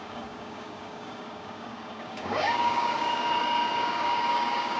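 Over a steady low hum, a metal lathe's spindle starts about two and a half seconds in. A rising whine settles into a steady high-pitched whine as the three-jaw chuck spins, and it drops away right at the end.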